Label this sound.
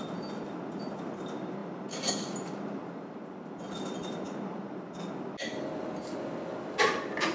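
coffee beans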